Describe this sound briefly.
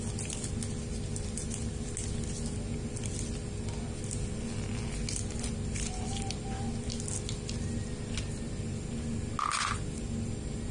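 Hand pipe cutter being turned around a thin plastic tube: faint clicks and scrapes of the tool and gloved hands over a steady low hum.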